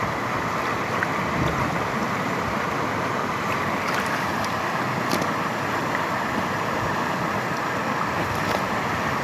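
Steady rush of river water flowing past rocks, with a few faint light ticks.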